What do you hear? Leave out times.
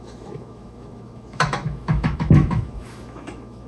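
A few sharp knocks of a silicone spatula against the steel bowl of a KitchenAid Professional stand mixer.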